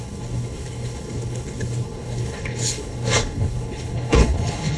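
A salt canister is set down on a hard surface with one sharp knock about four seconds in, after some soft rustling, over a faint low hum.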